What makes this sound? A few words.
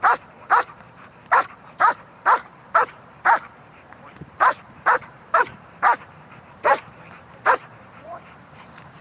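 dog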